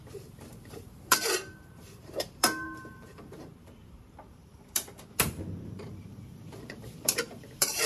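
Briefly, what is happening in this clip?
A metal slotted spatula scrapes and knocks against a stainless steel honeycomb wok while mushrooms are stir-fried, over a steady low sizzle.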